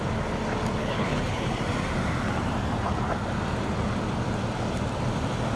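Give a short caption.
A motor vehicle engine idling with a steady low hum.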